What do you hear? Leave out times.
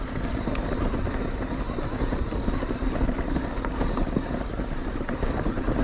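Electric mountain bike (Trek Rail with Bontrager XR4 tyres) being ridden on a trail: steady rolling noise of the tyres over the dirt and stones, with frequent clicks and rattles from the bike.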